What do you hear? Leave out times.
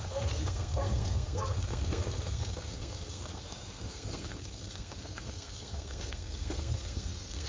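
Broth simmering and bubbling in a steel wok as vegetables are dropped in, with scattered soft clicks and plops over a low steady rumble.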